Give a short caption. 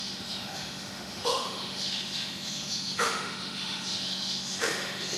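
A man blowing his nose into a cloth.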